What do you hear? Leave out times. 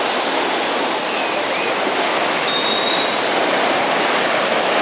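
Small ocean waves breaking and washing up the beach: a steady rush of surf, with a few faint high chirps.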